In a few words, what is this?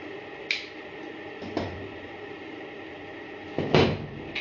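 shotgun parts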